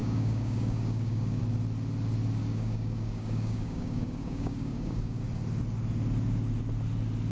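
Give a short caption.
A ferry's engines running with a steady low drone, over the rush of the wake and wind buffeting the microphone on deck.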